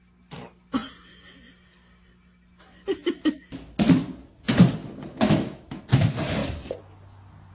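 A woman laughing in a run of short, noisy bursts, starting a little past two and a half seconds in and breaking off about a second before the end. Two soft knocks come about half a second in.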